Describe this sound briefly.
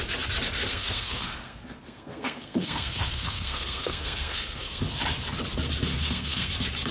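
Sandpaper held under a flat hand dry-sanding cured 2K primer filler on a car body panel.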